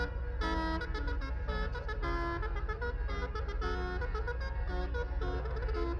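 Banks of ship-mounted horns playing a tune in chords, with short clipped notes and longer held chords, over a steady low rumble.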